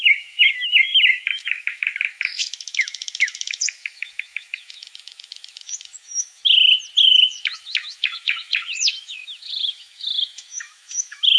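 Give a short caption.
A songbird singing.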